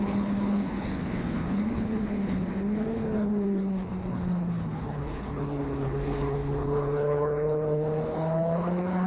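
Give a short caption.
Renault Mégane RS R26's turbocharged 2.0-litre four-cylinder engine running hard at track pace, heard from inside the cabin with wind and tyre noise.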